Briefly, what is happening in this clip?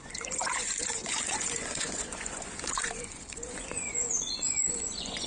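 Water splashing on a river.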